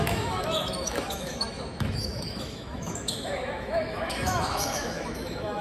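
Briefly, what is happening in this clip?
Basketball game in a large gym: a ball bouncing on the hardwood floor, sneakers squeaking, and players calling out, all echoing in the hall.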